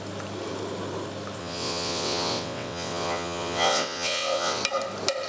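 A spoon scraping and clinking in a frying pan of tomato sauce as the sauce is spooned out, with a run of quick clinks from about three and a half seconds in. Under it is a steady low hum.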